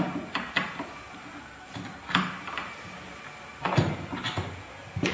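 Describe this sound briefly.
Plastic parts knocking and clicking as a white plastic end cap is fitted by hand onto the cylindrical plastic housing of a magnet motor-generator: a string of irregular knocks.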